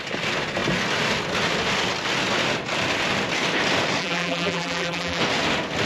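An aluminium boat rolling down its roller trailer into the water, heard as a steady hiss of rushing water.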